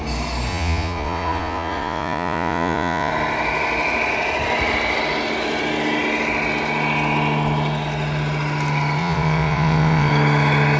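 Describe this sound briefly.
Radio-controlled model semi-truck driving and turning, its onboard sound unit playing a diesel truck engine that rises and falls in pitch with the throttle.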